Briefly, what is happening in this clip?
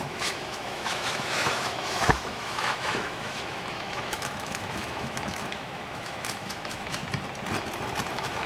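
Pizza cutter wheel rolling through a crisp-baked pizza crust, a steady run of crunching and crackling clicks.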